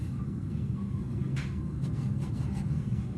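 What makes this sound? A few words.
pencil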